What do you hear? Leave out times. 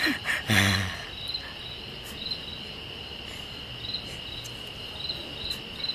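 Night crickets chirping.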